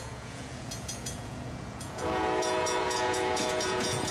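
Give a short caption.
Locomotive air horns sounding at railroad grade crossings: four separate chord blasts.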